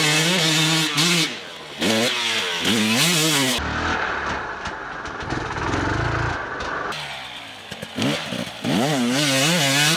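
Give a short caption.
The fuel-injected 300cc two-stroke engine of a 2022 KTM 300 XC-W TPI dirt bike, revving hard and rising and falling in pitch as it is ridden past several times.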